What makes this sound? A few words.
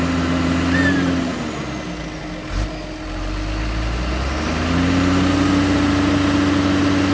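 truck engine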